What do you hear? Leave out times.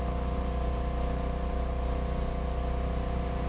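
Steady rainfall with a constant motor hum under it, holding several unchanging tones throughout.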